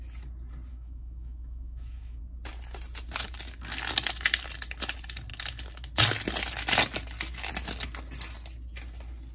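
Foil wrapper of a Panini Donruss trading card pack being torn open and crinkled. It starts about two and a half seconds in, is loudest in the middle, and dies away a couple of seconds before the end.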